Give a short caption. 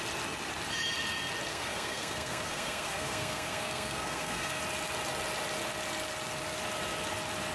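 Milling cutter on a large gantry milling machine cutting a metal CNC router frame under a spray of coolant. It makes a steady, loud mechanical grinding clatter with the hiss of the spray and a faint whine that comes and goes.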